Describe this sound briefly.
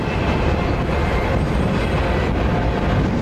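BNSF freight train passing: autorack cars and trailer-carrying flatcars rolling by, a steady noise of steel wheels on the rails.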